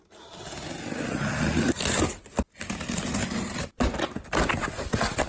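Scissors slitting the packing tape on a cardboard box: a scrape that grows louder over the first two seconds. Then comes a string of sharp rips and snaps as the tape and cardboard flaps are pulled open.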